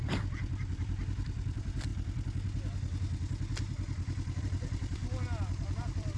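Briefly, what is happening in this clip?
Side-by-side UTV engine idling steadily, a low even rumble, with the machine sunk to its body in a mud hole. People's voices talk over it at times.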